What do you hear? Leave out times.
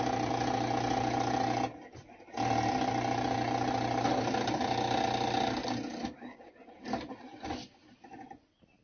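Sony MDS-JE510 MiniDisc deck powering up: a click as the power button is pressed.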